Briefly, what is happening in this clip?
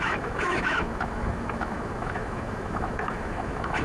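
Onboard sound of a radio-controlled sailboat under way: a loud, steady wash of wind and water noise.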